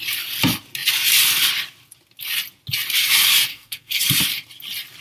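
A wooden spoon stirring a thick mix of rolled oats and crushed corn flakes coated in melted chocolate, butterscotch and peanut butter in a plastic mixing bowl. It makes repeated stirring strokes, each about half a second to a second long, and the spoon knocks against the bowl a few times, loudest about half a second in.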